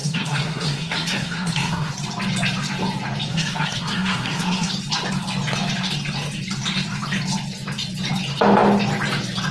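Green capsicum and egg frying in a wok, a steady sizzle full of fine crackles over a low steady hum. About eight and a half seconds in there is a single loud knock, and the sizzle cuts off abruptly shortly after.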